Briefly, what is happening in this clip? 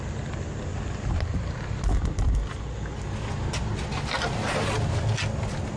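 Cardboard boxes, produce packs and plastic trash bags being rummaged through and shifted around inside a dumpster: irregular rustling, scraping and short knocks, some sharp and loud.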